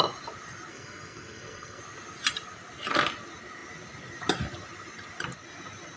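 Metal ladle knocking and scraping against the side of a stainless steel soup pot while stirring, about five separate clinks. The sharpest comes just after the start and a longer scrape a little past halfway.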